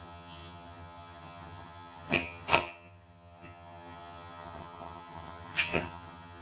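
Wooden rolling pin rolling over biscuit dough on a floured countertop, a steady low rumble broken by several sharp knocks of the pin. The loudest knock comes about two and a half seconds in, and the rolling stops for about a second right after it before resuming.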